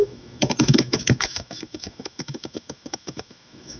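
Typing on a computer keyboard: a quick run of clear keystrokes about half a second in, then a longer run of fainter, rapid taps that stops shortly before the end.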